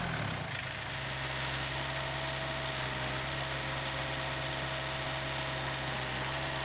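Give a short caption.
Engine of a Boxer 732DT compact utility loader running steadily.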